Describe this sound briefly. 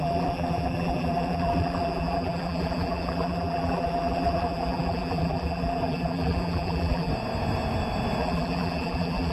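X580 quadcopter's electric motors and propellers running in flight, heard from the camera mounted on the craft: a steady whine made of several tones that drift slightly in pitch as the throttle changes, over rushing wind on the microphone.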